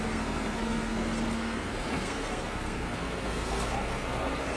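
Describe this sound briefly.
Road traffic with vehicle engines running close by and indistinct voices.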